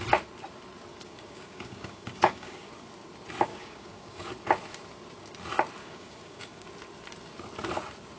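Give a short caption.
Chef's knife slicing a head of green cabbage into thin strips on a plastic cutting board.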